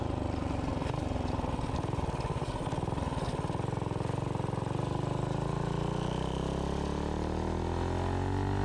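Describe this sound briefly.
Predator 212cc single-cylinder four-stroke engine on a minibike, fitted with a performance cam and stiffer valve springs, running under way.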